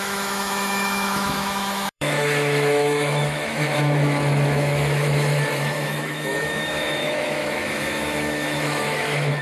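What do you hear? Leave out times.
Electric random orbital sander running steadily on pine boards, a continuous motor whine.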